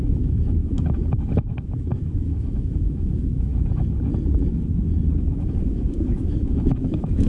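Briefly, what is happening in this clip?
Mountain bike riding over a rough trail: wind buffeting the camera microphone in a steady rumble, with occasional sharp knocks and rattles from the bike over the ground.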